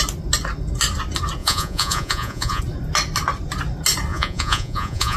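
Metal spoon stirring an olive oil and seasoning mix in a bowl: quick, irregular light clicks and taps of the spoon against the bowl, with a few sharper knocks.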